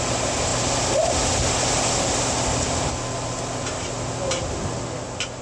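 Chicken tocino sizzling in oil in a nonstick frying pan over low-medium heat, a steady hiss with a few small pops, fading out near the end.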